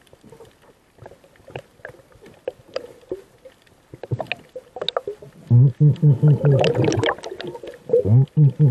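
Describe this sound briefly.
Underwater sound through an action camera's waterproof housing while snorkelling: scattered clicks and knocks.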